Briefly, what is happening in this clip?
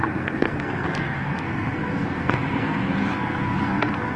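Steady outdoor background with faint voices, broken by several sharp pops of a baseball smacking into a leather glove.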